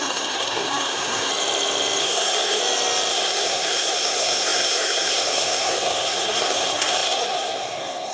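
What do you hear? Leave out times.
Sliding mitre saw running and cutting wood: a steady motor whine over the rasp of the blade.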